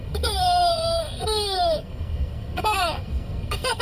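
A toddler's high-pitched, squealing laughter: a long shriek falling in pitch about half a second in, then shorter squeals, several in quick succession near the end.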